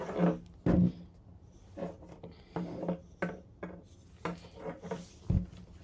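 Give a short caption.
An old electric jigsaw being handled: irregular clicks, knocks and scraping from its metal base plate and plastic housing as it is turned over.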